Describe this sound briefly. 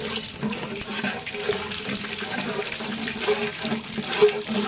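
Dried red chillies and phutana (Odia five-spice tempering) sizzling and crackling in hot mustard oil, with a sudden burst of sizzle as they go into the oil and steady popping after.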